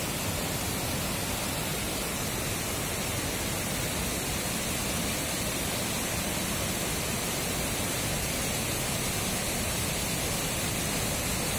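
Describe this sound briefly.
River waterfall pouring over rock ledges in a churning white-water cascade: a loud, steady rush of falling water.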